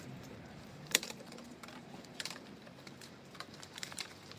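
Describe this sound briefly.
Scattered light clicks and crackles over a faint background hiss.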